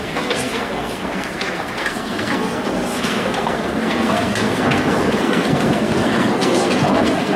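Audience chatter filling the hall, with a piano on a wheeled platform rolling across the stage floor: a low caster rumble that builds about halfway through, among scattered footsteps and knocks.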